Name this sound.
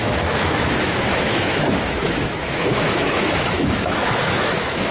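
sea water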